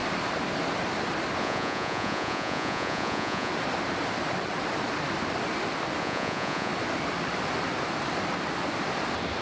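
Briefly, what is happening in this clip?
Steady rush of flowing water, like a stream or small waterfall.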